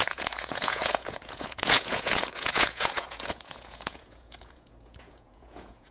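Foil wrapper of a Panini Chronicles baseball card pack crinkling and tearing as it is ripped open by hand, a dense crackle for about three and a half seconds. Then comes one sharp click and a few faint rustles of handling.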